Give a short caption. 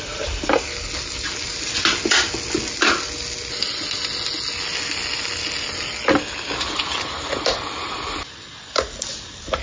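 Croissant dough sizzling in a hot electric waffle maker, a low steady hiss, with scattered sharp clicks and knocks from plastic container lids and the waffle maker being handled.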